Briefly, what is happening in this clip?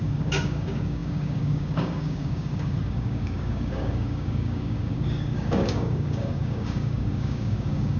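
A steady low hum with a few sharp clinks over it.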